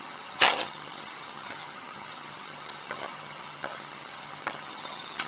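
Wooden spatula stirring diced apples in an iron frying pan, with one sharp knock about half a second in and several lighter clicks. A steady high cricket trill runs underneath.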